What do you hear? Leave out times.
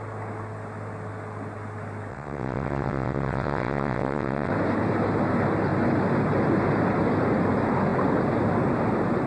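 Construction machinery running steadily, an engine drone with a low hum, as a crane works a concrete tremie pipe and hopper.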